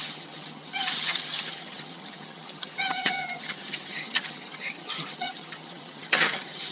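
Cats meowing: three short meows, the longest and clearest about three seconds in. Between them comes crackly rustling of a plastic bag and a plastic food container.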